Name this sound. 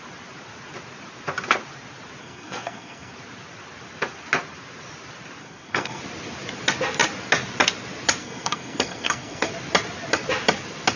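machete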